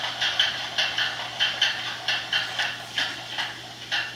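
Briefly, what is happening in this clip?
Model diesel locomotive's sound decoder playing a diesel engine shutdown.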